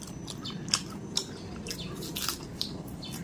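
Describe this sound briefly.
Close-miked chewing of rice eaten by hand, with many sharp wet mouth clicks and lip smacks scattered irregularly throughout.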